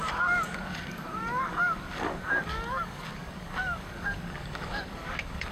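Geese honking, fairly faint short calls coming again and again, with a few light clicks near the end.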